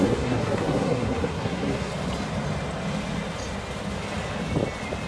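Bucket wheel excavator at work, its wheel cutting into the pit face: a steady rumbling, rushing noise, with a faint high steady tone coming in about one and a half seconds in.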